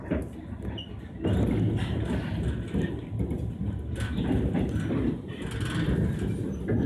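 Running noise of a Korail Line 1 resistor-controlled electric train, a deep rumble of wheels on rail and traction gear heard from inside the car. It gets suddenly louder about one and a half seconds in and swells again near the end.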